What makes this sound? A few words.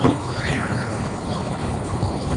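birds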